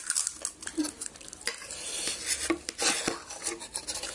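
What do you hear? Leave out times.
Pani puri being eaten: crisp puri shells cracking and crunching, with dishes and cutlery clinking, as a dense run of small clicks and crackles.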